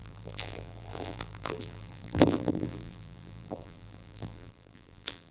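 Scattered light clicks and knocks of small objects being handled, with one louder knock about two seconds in, over a low steady hum that stops about four seconds in.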